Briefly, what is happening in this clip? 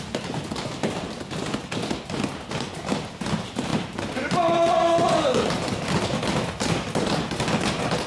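Fast, overlapping thuds of many fists punching hand-held foam strike pads in a full-power punching drill.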